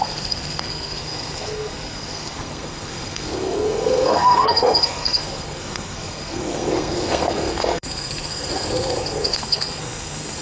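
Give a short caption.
Angry elephant calls with growling, which may be a bull elephant in musth.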